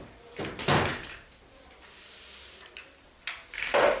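A few sharp knocks and bangs, each dying away quickly, with a loud one about a second in and the loudest just before the end.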